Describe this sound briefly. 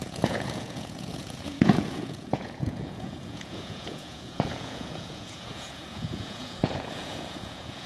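Ground fountain firework hissing steadily as it sprays sparks.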